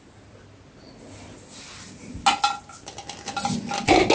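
A glass jar being handled, with faint clinks after a couple of seconds of near silence, then two sharp clicks near the end as its metal twist-off lid is wrenched open.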